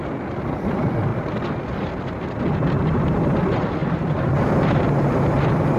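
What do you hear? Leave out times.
Kawasaki Ninja motorcycle running on the move, with wind rushing over the microphone.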